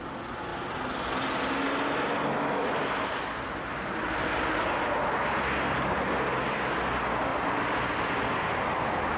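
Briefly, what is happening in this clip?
Road traffic on a multi-lane city road: cars and vans passing, with steady tyre and engine noise.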